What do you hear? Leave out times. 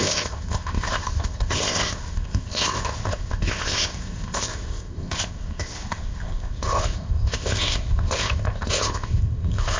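Chicken feet and seasonings being stirred and tossed in a stainless steel mixing bowl: dense, irregular clinks, knocks and scrapes against the metal bowl.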